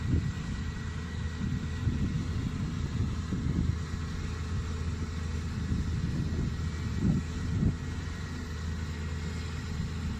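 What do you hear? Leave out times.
Volvo crawler excavator's diesel engine working steadily while it digs and dumps soil, its note swelling under load now and then, with scattered knocks and thuds from the bucket and falling soil.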